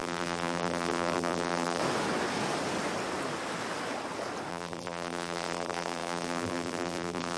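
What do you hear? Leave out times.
Ocean waves surging and washing in.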